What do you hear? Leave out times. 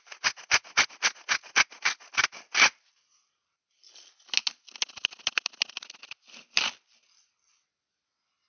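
Kitchen food-preparation sounds.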